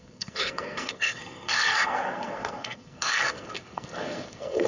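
Someone eating hot soup: a few small clicks of a spoon against the bowl, then short breathy slurps.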